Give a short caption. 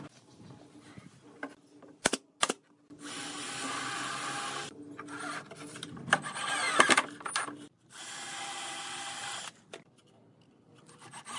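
An angle grinder sanding wood with a disc.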